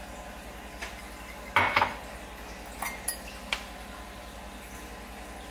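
White vinegar poured from a plastic measuring cup into a stainless steel pot of warm milk to curdle it, with a short splash at the start. About one and a half seconds in come two loud clattering knocks of kitchenware against the pot, then a few light clinks, over a steady low hum.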